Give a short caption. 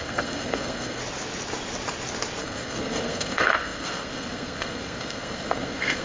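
Scattered light metal clicks and clinks of a wood boiler's damper stepper motor and its metal bracket being handled and worked apart by hand. There are about five sharper knocks with small ticks between them.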